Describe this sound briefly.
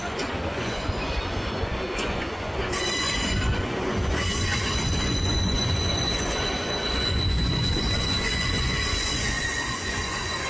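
Passenger train cars rolling over the rails on a curve, wheels rumbling.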